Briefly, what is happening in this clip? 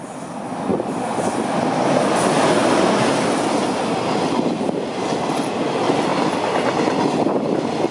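JR Freight container train hauled by an EH500 electric locomotive passing through at speed.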